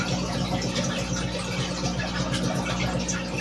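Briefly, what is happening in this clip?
Aquarium air bubbles from sponge filters rising and popping at the water surface, a steady trickling and crackling, over the constant low hum of the air pump driving them.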